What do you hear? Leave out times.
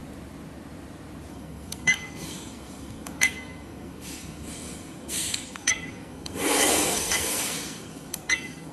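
A dash cam's key beeps: about twenty short, identical beeps at irregular intervals as its menu buttons are pressed one after another.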